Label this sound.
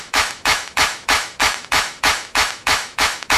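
clicking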